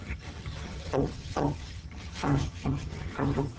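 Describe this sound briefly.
Steel rebar being lowered down inside an insulated concrete form, scraping and knocking against the form's plastic webs.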